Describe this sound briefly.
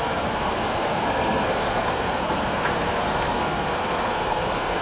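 Heavy summer downpour: a steady, dense hiss of rain falling hard.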